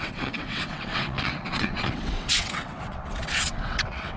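Footsteps crunching and scraping over loose wood chips and bark scraps, in a scatter of short crunches.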